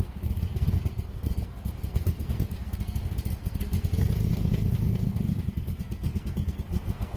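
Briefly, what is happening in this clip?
Cobra-style roadster's V8 running at a low, loping idle through its side-mounted exhaust pipes. The engine note swells a couple of times as the car eases forward to pull out.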